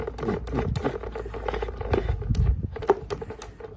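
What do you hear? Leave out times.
A dachshund pawing and mouthing a plastic step-on dog sprinkler.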